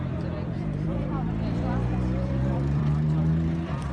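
A vehicle engine running, its pitch rising slowly and getting louder as it speeds up, over crowd chatter.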